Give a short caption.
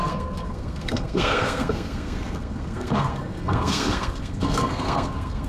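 Water splashing and dripping off a heavy, weed-covered metal find as it is hauled out of the river on a magnet-fishing rope. Three sharp knocks as it bangs against a steel edge.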